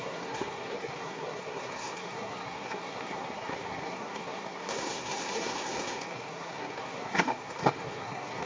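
Steady fan hum, with a brief hiss about five seconds in. Near the end, two sharp knocks about half a second apart as a tomato and vegetables are set down on a cutting board.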